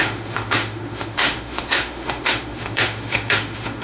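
A deck of cards being shuffled by hand, overhand: a quick run of short, soft, irregular riffling slaps, about three or four a second.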